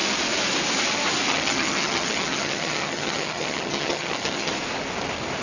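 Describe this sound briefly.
Steam-hauled train running, heard from an open window alongside the train: a steady noise of wheels on the rails mixed with wind on the microphone.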